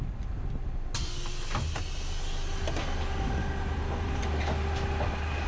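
Rubbish truck's engine idling, heard from the cab. About a second in, the cab door is opened and a sudden rush of outside noise comes in, with a few knocks and clicks from the door and the driver climbing out.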